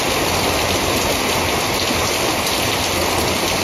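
Steady rain falling: an even hiss with a few faint ticks of single drops.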